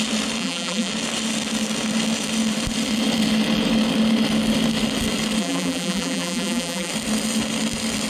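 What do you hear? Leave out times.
Shielded metal arc (stick) welding with a 7018 electrode at 80 amps on a Vulcan OmniPro 220.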